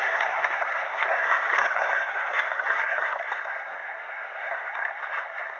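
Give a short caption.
Whitewater river rushing and splashing right at a helmet camera riding on the water's surface, with many small splashes and droplet ticks from a swimmer's arm sweeping through the water.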